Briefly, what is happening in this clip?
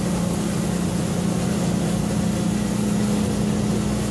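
Kidder 886 Centraflex central-impression flexographic printing press running with printed film feeding through it. It makes a steady mechanical drone with a strong low hum that does not change.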